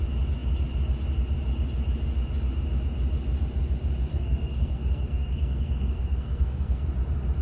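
Diesel engine of a harbour boat rumbling steadily underway, heard on deck, with a faint steady high whine over the low drone.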